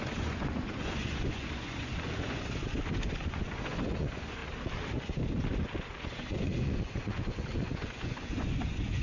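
Wind buffeting a helmet-mounted camera's microphone during a fast mountain-bike descent on a dirt trail, with tyres rumbling over the dirt and frequent knocks and rattles from the bike over bumps.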